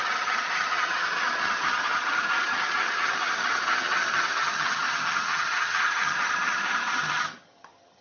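Sound decoder in an N-scale steam locomotive playing its running sound through the model's small speaker, a steady rattling hiss, cutting off suddenly near the end.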